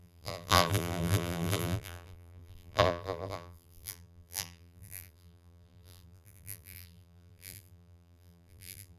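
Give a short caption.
Scissors snipping through alcantara fabric and thread, a string of short sharp snips.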